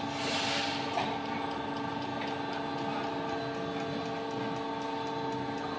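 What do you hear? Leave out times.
Automatic fly ash brick making machine running: a steady hum of several tones from its hydraulic press.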